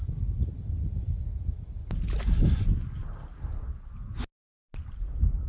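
Wind rumbling on the microphone while a hooked rainbow trout splashes at the surface on a fly line. The loudest splash comes just before two and a half seconds in, and the sound drops out briefly near the end.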